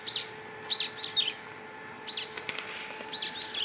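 A small songbird chirping in several short bursts of quick, high notes.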